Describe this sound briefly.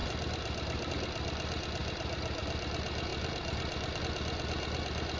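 Small electric motor of a scrap-iron toy concrete mixer running steadily with a fast, even buzz as it turns the drum.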